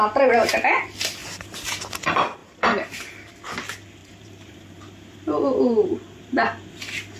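A woman's voice in a few short utterances, with brief handling noises and soft clicks in between.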